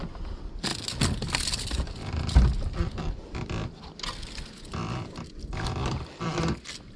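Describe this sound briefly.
Irregular handling noise in a small wooden outrigger boat: knocks, rubbing and rustles as the freshly landed fish and the camera are handled.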